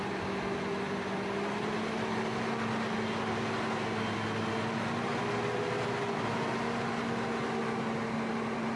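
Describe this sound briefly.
Freightliner M2 106 street sweeper truck driving slowly past.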